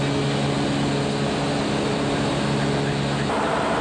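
Steady flight-deck noise of an Airbus A340 in the climb: rushing airflow with a low, even hum. About three and a half seconds in, the hum drops out and the rush turns brighter and hissier.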